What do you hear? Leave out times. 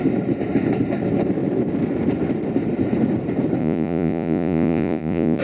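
LMS Stanier Class 8F two-cylinder steam locomotive pulling away with a train, its exhaust beats coming quicker as it gathers speed.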